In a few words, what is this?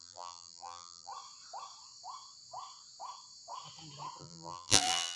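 waterhen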